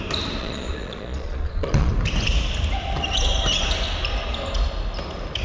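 Squash volleyball being played in a gymnasium: the ball is struck and bounces about three times, with high squeaks in between.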